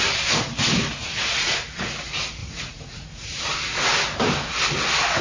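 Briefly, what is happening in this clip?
Paper and card handling: glossy art prints rustling and sliding as they are gathered and slipped into a card folder, with short scrapes and taps of card on the tabletop.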